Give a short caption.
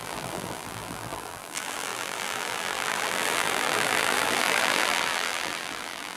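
Small waves breaking and washing up a sandy beach, the surf swelling and falling away in turn, about five or six washes.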